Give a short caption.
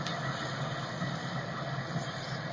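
Claas Jaguar 840 self-propelled forage harvester with a Kemper 4500 header running under load, chopping green rye and blowing it into a trailer, with the tractor pulling the trailer running alongside. A steady, loud mechanical drone that slowly grows quieter as the machines move away.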